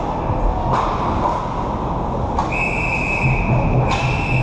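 Hockey referee's whistle blown in two long, shrill blasts, stopping play, over the noise of the rink. A couple of sharp knocks of sticks and puck come before it.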